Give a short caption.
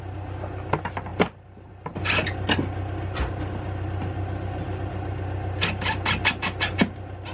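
Cordless impact driver driving screws into a plywood panel in several short bursts of rapid clicking impacts, over a steady low hum.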